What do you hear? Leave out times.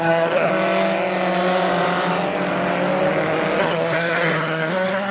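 A pack of four-cylinder Fast Fours stock cars racing on the oval. Several engines are heard at once, their pitches rising and falling in overlapping waves as the cars lap.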